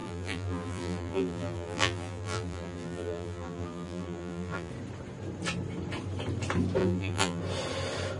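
Eating with the fingers from a banana leaf: fingers picking apart crisp fried chicken, with scattered sharp crackles and clicks. A short rustling stretch comes near the end.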